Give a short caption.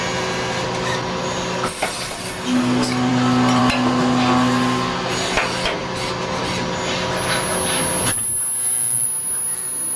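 CNC lathe turning brass: a steady machine hum with several high whining tones over a hiss of cutting noise.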